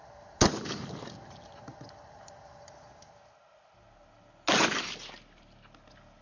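Shotgun firing a short 12-gauge pumpkin-ball shell with a 1 1/8 oz lead ball. There are two loud blasts about four seconds apart, each trailing off in a short rolling echo.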